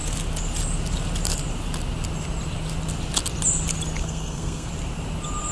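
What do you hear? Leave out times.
Crow foraging on gravel: scattered sharp clicks and taps as its bill pecks at peanuts and mealworms among the stones and its feet shift on the gravel, at irregular intervals. A steady outdoor hiss lies under it, with faint high chirps.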